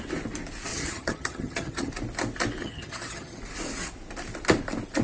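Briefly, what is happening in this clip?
Cake batter being stirred by hand with a utensil in a plastic bowl: faint, irregular clicks and taps of the utensil against the bowl.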